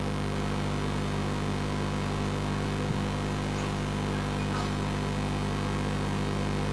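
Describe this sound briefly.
Steady low electrical hum.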